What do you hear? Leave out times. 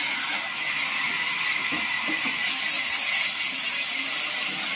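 Large vertical band saw running and ripping a log into slabs.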